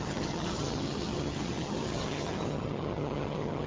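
Ocean surf breaking and washing up the shore, one wash swelling and then easing off about three seconds in, with wind rumbling on the microphone.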